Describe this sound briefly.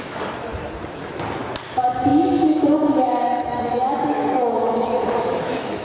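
Table tennis balls clicking sharply off bats and tables, a rally of short knocks over a hum of many people chattering in a large echoing hall.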